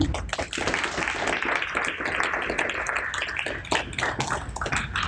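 Audience applauding, a dense patter of many hands that starts about half a second in and dies away about five seconds in.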